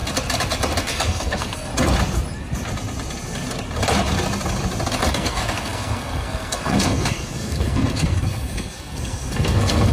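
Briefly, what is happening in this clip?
Automated side-loader garbage truck emptying a wheeled cart: the engine runs under the hydraulic lift arm, with several sharp metallic clunks as the cart is raised, shaken out into the hopper and set back down.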